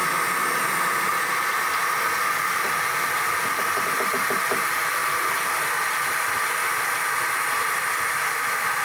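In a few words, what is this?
running water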